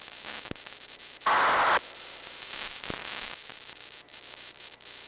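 Hiss and crackle of a weakly received analog amateur-television signal, with a loud half-second burst of static about a second in and a fainter rush of noise with a click about two and a half seconds in.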